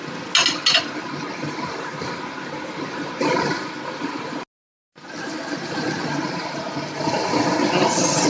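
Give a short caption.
Thick, creamy chicken curry simmering in a pot, a steady bubbling hiss broken by scattered pops and clicks.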